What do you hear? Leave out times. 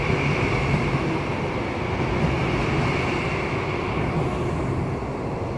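CRH high-speed train running past a station platform: a steady rumble of wheels on rails with a high, steady whine that comes and goes.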